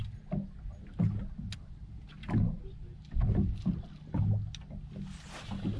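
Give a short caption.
Small waves lapping and slapping against a boat's hull in irregular knocks and splashes, over a low steady hum.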